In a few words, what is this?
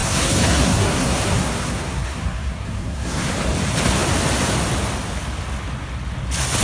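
lake waves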